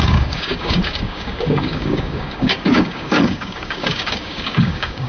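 Scattered knocks and clicks of bait and gear being handled on a fishing boat's deck as a cut bait fish is put on a hook, with one sharp knock about three seconds in.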